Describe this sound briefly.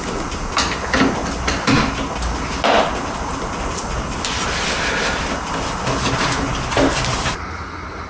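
Handling noise from work in a car's engine bay: a few scattered short knocks and clicks.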